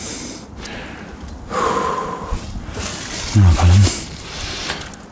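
A man's audible breathing: several noisy breaths of about half a second each, one with a hum in it, and a short two-syllable utterance a little after three seconds in.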